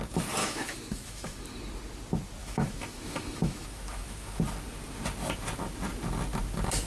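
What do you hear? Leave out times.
Thumb carving knife cutting lines into a wooden board.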